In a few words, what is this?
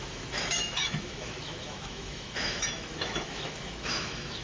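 metal clinks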